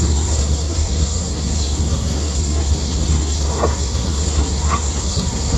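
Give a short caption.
Young stray cat meowing several times, short calls that rise and fall in pitch, calling anxiously. A steady high hiss runs underneath.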